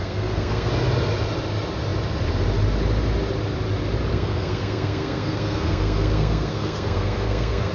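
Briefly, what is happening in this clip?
Dump trucks' diesel engines running under load to raise their hydraulic tipper beds, the engine note shifting up and down.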